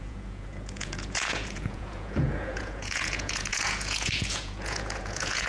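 Plastic wrapping on a deck of game cards crinkling and tearing as it is opened, starting about half a second in, with a couple of soft knocks early on.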